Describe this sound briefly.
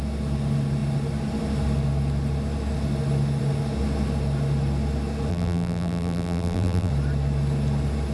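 Cabin drone of a Dash 8 turboprop airliner on final approach, heard from a window seat beside the engine.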